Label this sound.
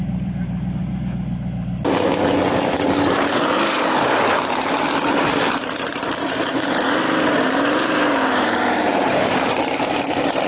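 motorcycle engine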